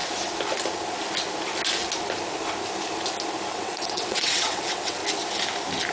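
A kitten playing on a laminate floor, making scattered light clicks and taps as its claws and a small toy hit the boards. A sharp click comes about one and a half seconds in and a short flurry of taps a little after halfway, over a steady faint hum.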